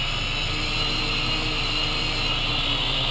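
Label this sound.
quadcopter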